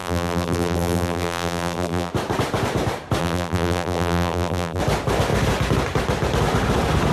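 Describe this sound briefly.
Ground-level firecracker barrage going off.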